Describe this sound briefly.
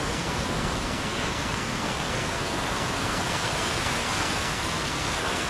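Steady rushing roar of a waterfall.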